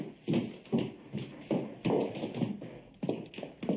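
Steps: an irregular run of knocks, about two to three a second.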